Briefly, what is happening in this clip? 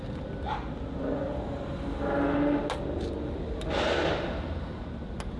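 Braided fishing line sawing back and forth behind chrome trunk-lid emblem letters, cutting through the adhesive: scattered small clicks and ticks.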